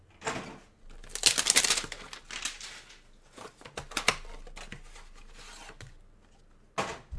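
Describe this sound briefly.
Trading card boxes and packs being torn open by hand.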